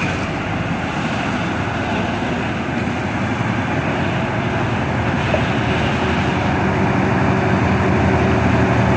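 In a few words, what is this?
construction machinery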